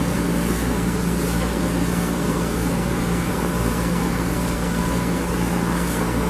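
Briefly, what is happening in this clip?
Steady low mechanical hum with a constant tone, like a fan or air conditioner running, with faint soft ticks at intervals.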